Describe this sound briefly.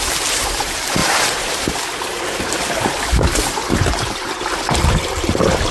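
Small shallow creek trickling over stones, with scattered knocks and rustles from walking through ferns and undergrowth.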